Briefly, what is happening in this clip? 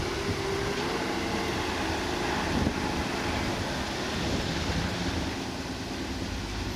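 Diesel engine of a Roman Diesel dump truck running steadily as the loaded truck moves along the track.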